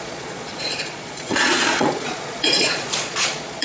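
Table knife and fork cutting a baked chicken breast on a clay plate: a scrape of the blade through the meat about one and a half seconds in, then a few sharp clinks of metal on the plate.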